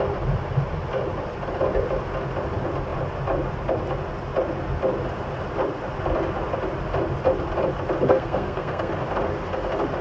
Soundscapes > Nature
Rain outside the window
the sound of rain and thunder outside the window #02:20 thunder
rain, raindrops, raining, thunder